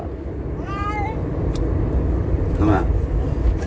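Steady low road-and-engine rumble inside a moving car's cabin. About a second in comes a short pitched vocal sound that rises and falls, and a brief spoken word follows near three seconds in.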